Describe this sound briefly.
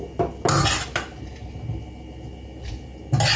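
A utensil clinking and scraping against a stainless steel pot as cooked penne is scooped out.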